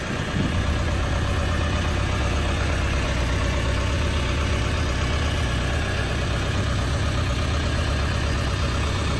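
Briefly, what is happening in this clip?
Diesel engine of a 1979 Land Rover 109 Series III Santana idling steadily, with a few brief knocks.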